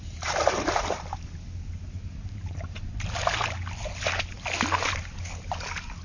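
Water splashing in shallow muddy water as hands grab a fish inside a bamboo polo fish trap, in about five irregular splashes of a second or less, over a steady low hum.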